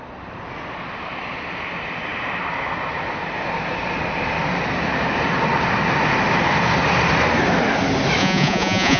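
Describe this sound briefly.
A ScotRail train running past.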